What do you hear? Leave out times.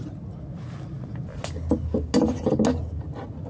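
A metal pipe and a metal carpenter's square being handled and set down on a wooden workbench.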